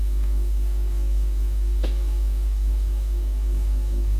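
Steady low electrical mains hum with faint overtones, and a faint tick about two seconds in.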